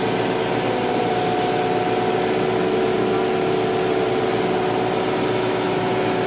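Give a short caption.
Ice plant machinery running.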